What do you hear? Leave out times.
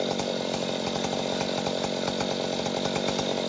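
Stihl 070 chainsaw, a large two-stroke, running at high revs while cutting into a big tree trunk.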